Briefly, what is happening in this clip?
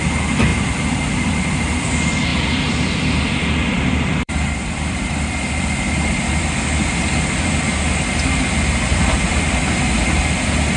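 Steady aircraft cabin noise inside a Boeing 777-300ER, a constant ventilation and engine rush with a low hum.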